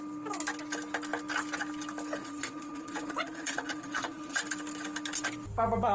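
Rapid clicks, taps and rattles of tools and motorcycle parts being handled, over a steady hum. Near the end a short, louder pitched tone slides down and then holds.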